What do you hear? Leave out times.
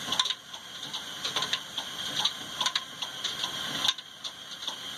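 Engine-driven stone flour mill (chakki) running and grinding grain: a steady hiss with continual irregular rattling and clicking.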